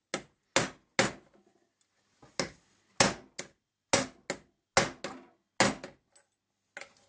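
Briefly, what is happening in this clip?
Hammer blows on a tube drift, driving a part down into the metal headstock housing of a homemade lathe.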